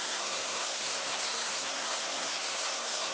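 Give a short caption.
Waterfall pouring down a rock face into a pool: a loud, steady rush of falling water that holds the same level throughout.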